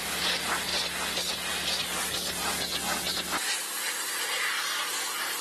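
Pressure washer jet blasting water onto concrete wall blocks: a steady hissing spray. A low hum under the spray cuts off suddenly a little past halfway, while the hiss goes on.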